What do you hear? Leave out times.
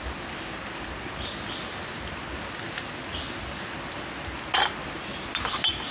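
Plastic spoon clinking and tapping against small ceramic bowls while spices are spooned out: scattered sharp clicks in small groups.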